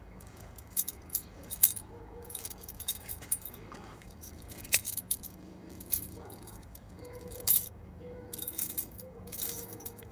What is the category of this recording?
Sound effects > Other mechanisms, engines, machines